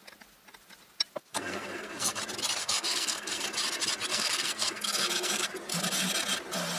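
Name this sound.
wood lathe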